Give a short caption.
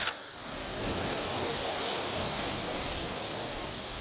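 High-power rocket on a Cesaroni H87 IMAX motor, heard from a camera riding on the rocket.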